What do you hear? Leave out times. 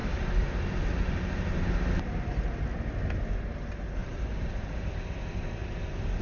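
Steady engine drone and road rumble heard inside the cab of a moving camper van.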